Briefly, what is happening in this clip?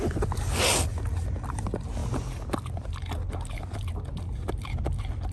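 Alaskan malamute chewing raw carrot: a run of small crisp crunches and clicks.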